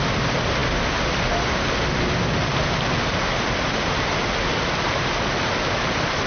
São João, Portugal - Thunderstorm, Lisbon